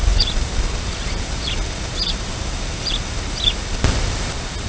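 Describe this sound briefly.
Small wild birds giving short, faint, high chirps, scattered irregularly, over a steady low rumble of outdoor background noise.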